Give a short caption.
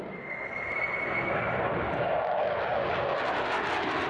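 Sukhoi Su-27's twin turbofan jet engines, a loud continuous roar as the fighter manoeuvres overhead, with a whooshing sweep up and down in the sound as it moves.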